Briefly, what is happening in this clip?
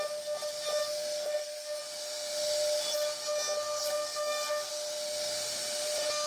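CNC router spindle whining at a steady pitch while its bit carves relief patterns into a wooden door panel. A hiss of cutting wood swells and fades as the bit moves through the cuts.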